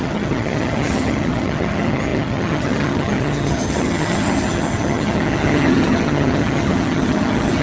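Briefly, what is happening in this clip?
Two freight trains rolling past each other, one of double-stack intermodal cars and one of enclosed autorack cars: a steady, loud rumble of steel wheels on rail, with short high-pitched wheel squeals now and then.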